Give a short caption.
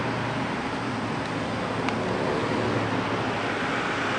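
Suzuki GSX1300R Hayabusa's inline-four engine running through a Yoshimura exhaust, a steady rough exhaust note whose level rises and falls gently a few times.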